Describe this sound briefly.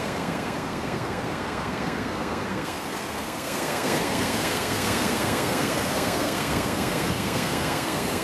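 Ocean surf: waves breaking and whitewater rushing, a steady wash of noise.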